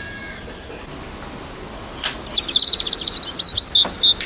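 Small bird chirping: a faint repeated high note at the start, then a fast, high trill of chirps in the second half, with a sharp click just before the trill.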